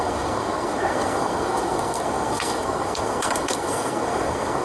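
A handful of sharp clicks and taps from fishing tackle being handled at the rod rest. One comes about two and a half seconds in, and three or four more come close together a second later, over a steady background hiss.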